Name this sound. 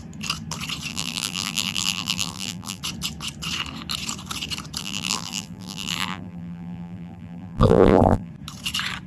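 mortar and pestle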